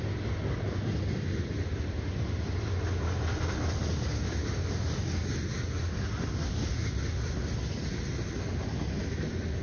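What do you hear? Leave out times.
Union Pacific freight train's covered hopper cars rolling past at speed: a steady, loud rumble of steel wheels on the rails, with a running clickety-clack of wheels passing over rail joints.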